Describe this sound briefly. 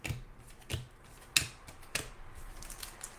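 Foil trading card pack wrappers being torn open and crumpled by hand: irregular crinkling and tearing with scattered small clicks.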